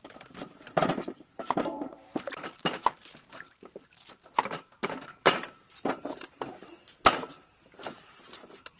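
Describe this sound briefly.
Irregular short splashes and knocks as cut sweet potato pieces are dropped into a metal basin of water.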